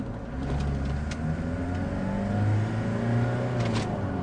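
Toyota Toyoace's 3L four-cylinder diesel engine heard from inside the cab while the truck drives and accelerates, its pitch dipping and climbing again a couple of times, with light clicks and rattles.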